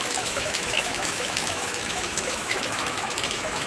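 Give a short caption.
Steady rain falling on a flooded street: a continuous hiss dotted with the ticks of individual drops.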